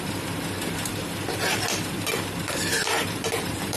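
A steel spoon stirring thick masala gravy in a frying pan, its strokes scraping and clicking against the pan about every half second from one and a half seconds in, over the low sizzle of the masala as it roasts.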